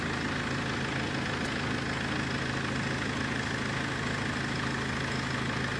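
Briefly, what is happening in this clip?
Cummins 2.8-litre four-cylinder turbo diesel crate engine idling steadily.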